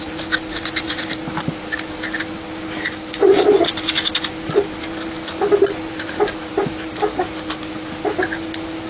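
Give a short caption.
Scattered light metallic clicks and taps as steel nuts are fitted by hand onto the camshaft bearing-cap studs of a VAZ 2111 eight-valve cylinder head.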